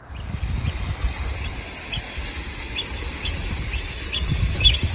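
Short, high squeaks repeating about twice a second over a low, gusty rumble of wind on the microphone, starting suddenly a moment in.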